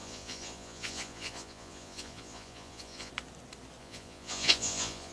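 Slime being worked in the hands, faint: scattered small clicks and pops, with a louder crackling squelch near the end.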